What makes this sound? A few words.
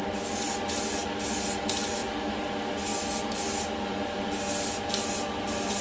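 paint spray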